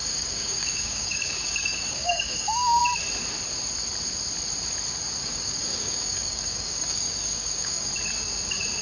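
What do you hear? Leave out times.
Steady high-pitched drone of forest insects.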